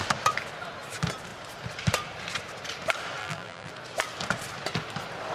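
Badminton rally: sharp racket strikes on a shuttlecock every half second or so, with shoes squeaking on the court, over a murmuring arena crowd. Near the end the crowd swells into a cheer as the point is won.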